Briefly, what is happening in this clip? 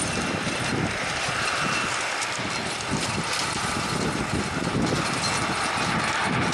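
Boeing 737-800's CFM56-7B jet engines running at low power with a steady rushing noise as the airliner rolls out along the runway after landing.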